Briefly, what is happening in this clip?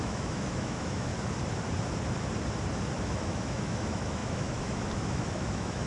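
Small mountain-creek waterfall heard up close: water rushing and splashing over rocks in a steady, unbroken rush.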